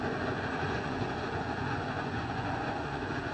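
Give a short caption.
Steam locomotive working hard under heavy exhaust, a steady dense noise.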